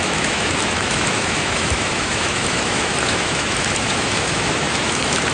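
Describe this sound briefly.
Steady rain falling in a conifer rainforest: an even hiss with scattered louder drops striking close by.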